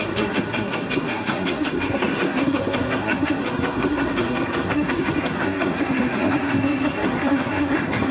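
Small narrow-gauge steam locomotive pulling away with its train, its exhaust chuffing in a quick, even beat and steam hissing from the open cylinder drain cocks.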